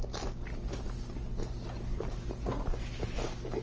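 Close-up chewing of a mouthful of bagel, with many small, irregular wet clicks and crunches from the mouth.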